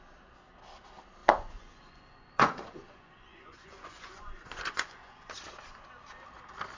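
Trading cards and their cardboard box being handled on a tabletop: two sharp knocks about a second apart, then a run of lighter clicks and handling noises.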